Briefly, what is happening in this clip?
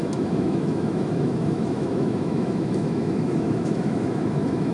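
Steady roar of jet engines and rushing air heard inside an airliner cabin as it descends on approach, with a faint, high, steady whine above it.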